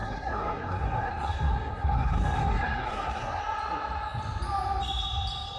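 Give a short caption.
Basketball game in an echoing sports hall: the ball bounces and shoes knock on the wooden court, under voices calling and shouting.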